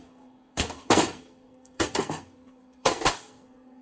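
Locking-pliers clamps being released from the edge of a steel floor pan and set down on the sheet metal: about five sharp metallic clanks, roughly one a second, each ringing briefly.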